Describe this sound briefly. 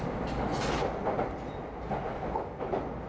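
Train running along the line, heard from inside the passenger car: steady running noise from wheels on rail, with irregular clicks and clacks over the track.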